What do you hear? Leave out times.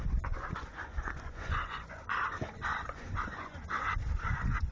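Staffordshire bull terriers making dog noises at play.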